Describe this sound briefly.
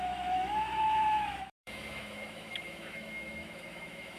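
Heavy trucks' engines running on a steep hairpin bend.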